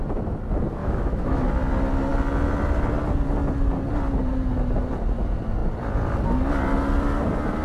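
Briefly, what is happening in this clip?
Yamaha motorcycle engine running at road speed under a low wind rush on the microphone.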